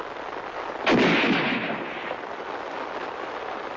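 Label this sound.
rifle volley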